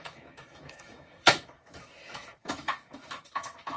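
Light plastic knocks and clicks as a manual die-cutting machine and its cutting plates are handled and set in place on a desk. One sharper knock comes about one and a half seconds in, then a run of smaller clicks near the end.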